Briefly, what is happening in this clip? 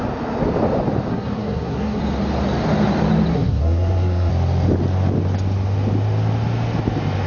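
A car driving along a town street.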